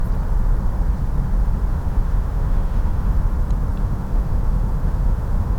23:09 Berlin, Königsheide, Teich
(remote microphone: AOM 5024HDR/ IQAudio/ RasPi Zero/ 4G modem)
Deutschland, April 2021